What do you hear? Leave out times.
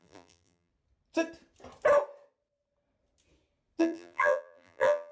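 A puppy barking.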